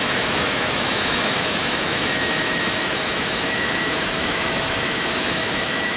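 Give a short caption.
Handmade turbojet engine with a 135 mm compressor running steadily at constant speed: a loud, even rush of exhaust with several steady high-pitched whines over it.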